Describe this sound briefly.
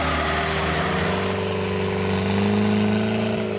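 Off-road 4x4 race vehicle's engine running hard under load, its pitch rising and falling as the throttle is worked.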